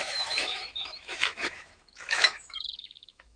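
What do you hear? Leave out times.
Plastic bag crinkling and rustling as crackers are taken out of it, with a few sharp clicks. Later, a bird chirps in a quick run of high, falling notes.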